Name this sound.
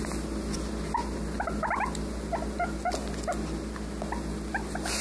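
guinea pig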